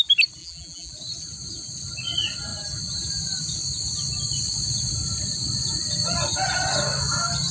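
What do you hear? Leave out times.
A caged black-crested bulbul (kutilang emas) chirping and singing.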